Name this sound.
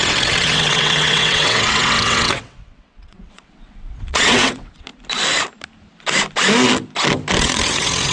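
impact driver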